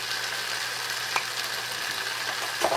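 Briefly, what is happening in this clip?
Beef, lamb and chopped vegetables sizzling steadily in a frying pan as they sauté toward caramelizing.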